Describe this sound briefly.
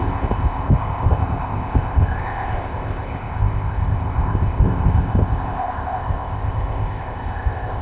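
Steady road and tyre noise of a moving car, with a heavy low rumble and faint held tones now and then, mixed with a passing freight train.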